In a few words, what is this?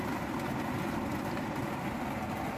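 rain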